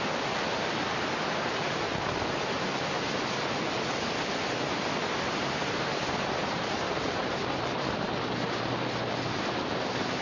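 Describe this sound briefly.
Steady wind rush over the microphone of a camera riding on a moving motorcycle, with the motorcycle's engine humming faintly underneath and shifting pitch now and then.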